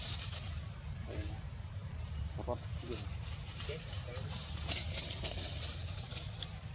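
Insects droning in a steady, high-pitched whine over a low rumble, with a few faint short calls in between.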